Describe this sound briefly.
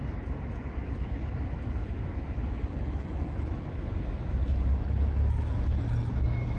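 Steady outdoor rumble of wind buffeting the phone's microphone, with road traffic in the background.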